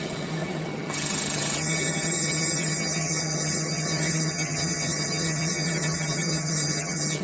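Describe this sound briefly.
Steady low hum of the welding setup throughout.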